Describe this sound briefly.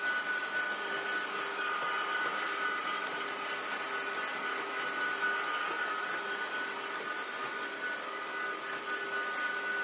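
Tecnolegno TGL 640 edgebanding machine running.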